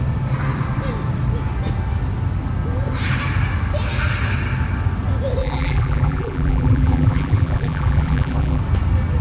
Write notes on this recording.
This lovely green courtyard, with shady trees is typical of Nazi era (late 1930s) housing in this area. The surrounding buildings protect the interior from outside sounds, especially the autobahn roar, creating a quiet and peaceful atmosphere where children play and long lines are provided for hanging out washing. Unusually this one has been left more or less intact with no space yet taken for parking cars. Bells and voices reverberate gently when they occur. Crow calls may echo two or three times.